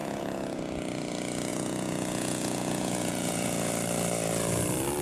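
Engine and propeller of a radio-controlled scale Focke-Wulf 190 model plane running steadily as it flies in low, growing louder as it comes closer. Near the end the pitch dips and then rises again.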